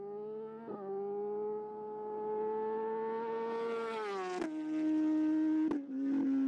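BMW S1000RR inline-four superbike through a Racefit exhaust, accelerating hard past the camera. The engine note climbs steadily, then drops sharply twice as it shifts up, with a sharp crack at each shift, and is loudest just after it goes by.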